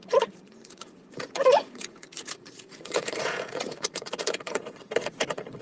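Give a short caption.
Gloved hands handling small plastic lamp parts and a screwdriver: scattered light clicks and taps.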